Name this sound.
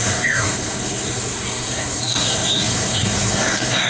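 rooster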